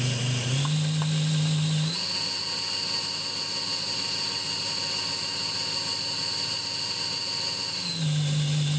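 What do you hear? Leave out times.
The small DC motor and gear train of an inkjet printer's ink pump whining as it runs.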